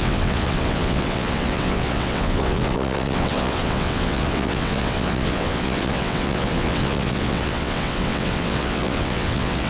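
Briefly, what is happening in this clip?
Heavy rain falling steadily.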